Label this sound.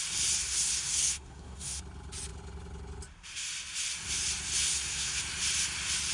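airbrush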